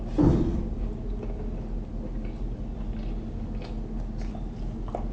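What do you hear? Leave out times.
Close-up chewing of a mouthful of mutton biryani.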